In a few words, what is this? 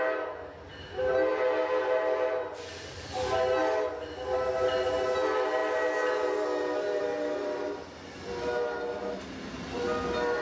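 train horn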